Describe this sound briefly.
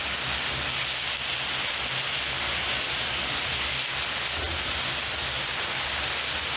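Sliced meat sizzling steadily on a large black griddle pan as it is stirred with chopsticks.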